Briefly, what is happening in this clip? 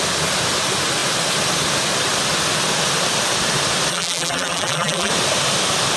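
Shallow river rushing steadily over rocks and small cascades.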